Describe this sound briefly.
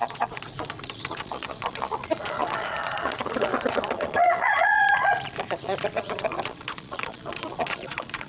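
A flock of chickens and roosters feeding at a plastic trough: beaks tap rapidly against the trough, with clucking throughout.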